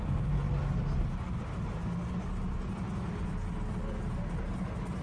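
Car engine idling loudly and steadily, with a rush of noise over it.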